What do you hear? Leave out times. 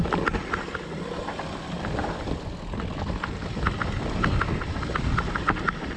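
Specialized Turbo Levo electric mountain bike ridden down a dirt singletrack: a continuous rough rumble of tyres over the trail, broken by many sharp clicks, knocks and rattles as the bike goes over roots and bumps.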